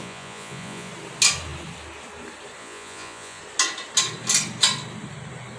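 Sharp metallic clicks from a hand-pushed poultry manure raking machine being handled, its steel frame and spiked roller knocking: one click about a second in, then a quick run of about five clicks a little past the middle, over a low steady hum.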